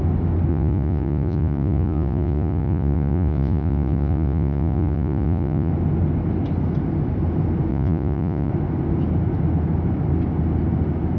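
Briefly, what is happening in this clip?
Steady cabin noise of a jet airliner in flight, a continuous drone of engines and rushing air heard from a window seat.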